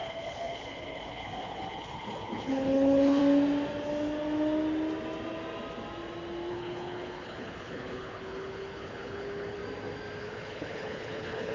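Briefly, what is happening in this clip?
JR West 321 series electric train accelerating: the Hitachi IGBT VVVF inverter and traction motors whine in several tones that rise steadily in pitch as the train gathers speed, over wheel and running noise.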